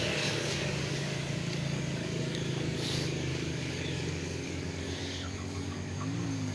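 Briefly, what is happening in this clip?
An engine runs steadily, with its pitch briefly rising and falling a few times, as when it is revved lightly.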